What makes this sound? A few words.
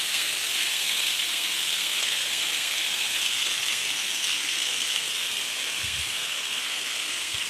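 waterfall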